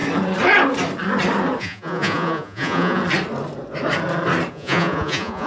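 Jagdterrier puppies whimpering, yipping and growling in a string of short cries as they jostle under their mother to nurse, with one louder yelp a little under a second in.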